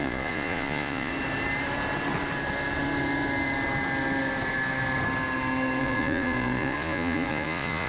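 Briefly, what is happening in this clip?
Two-stroke engine of a 1987 Kawasaki X2 stand-up jet ski running at a steady speed under heavy rushing water and wind noise.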